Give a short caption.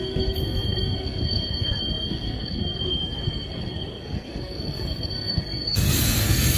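Freight train of coal hopper cars rolling past with a continuous rumble of steel wheels on rail.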